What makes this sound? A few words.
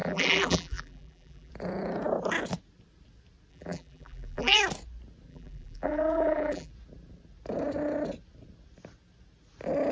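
cat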